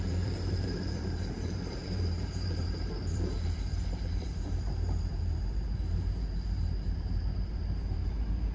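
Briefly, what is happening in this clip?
Grand Central Class 180 diesel multiple unit running past at low speed.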